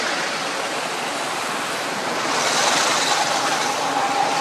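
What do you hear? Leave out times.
Outdoor background noise: a rushing sound that swells and fades in slow waves, with a few short high chirps scattered through it.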